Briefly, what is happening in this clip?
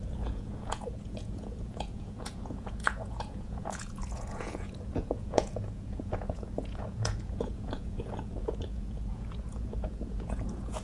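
Close-miked eating sounds: chewing and biting of mouthfuls of rice and curry, with the fingers mixing rice and curry on the plate, making irregular wet clicks and crunches over a low steady hum.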